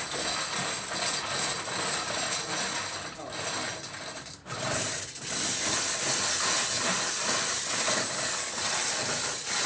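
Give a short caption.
Loud, steady machinery noise with a fast, dense rattle.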